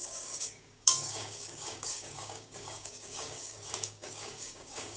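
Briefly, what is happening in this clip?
A spatula scraping and stirring thick yogurt masala around a kadai in uneven bursts, with a few sharp knocks of the spatula against the pan. The yogurt curry is being stirred continuously on a low flame.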